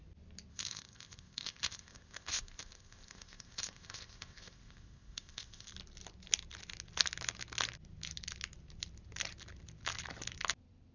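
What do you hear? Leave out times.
Plastic and foil candy wrappers crinkling and tearing as chocolate wafer bars and a chocolate bar are unwrapped by hand. The crinkling comes in long bursts, with a couple of short quiet gaps.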